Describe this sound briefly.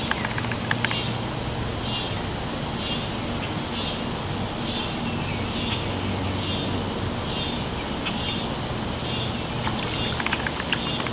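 Steady high-pitched insect chorus.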